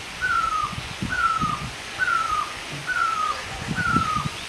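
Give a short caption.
Great barbet calling.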